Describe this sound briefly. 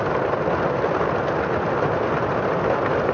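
Strong cyclone wind blowing against the microphone: a loud, steady rush with no breaks.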